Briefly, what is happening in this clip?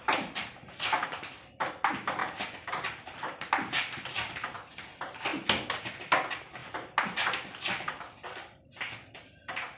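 Table tennis multiball drill.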